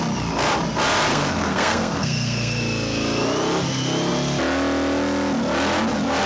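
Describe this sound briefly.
Indian V-twin motorcycle engine revved hard again and again, its pitch rising and falling as the rear wheel spins on a stand. The sound jumps abruptly a few times.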